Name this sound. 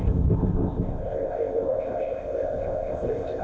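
horse hooves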